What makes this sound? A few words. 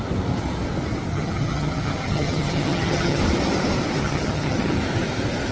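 ocean waves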